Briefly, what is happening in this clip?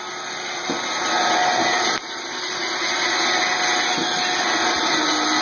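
Roomba robot vacuum running.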